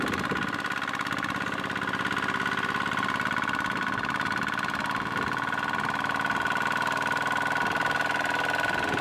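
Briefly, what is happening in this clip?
Kubota ZT155 power tiller's single-cylinder diesel engine running under load as the tiller and its loaded trailer work through sticky mud.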